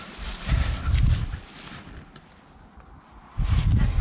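Someone walking through dry grass with a handheld microphone: two low rumbles of handling noise, about a second in and near the end, over faint rustling.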